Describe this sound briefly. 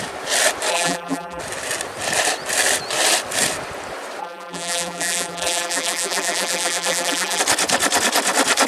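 Hand chain saw (a saw chain with two pull handles) cutting through a log.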